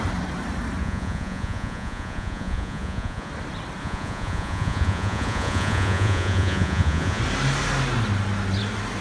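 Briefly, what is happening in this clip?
Road traffic.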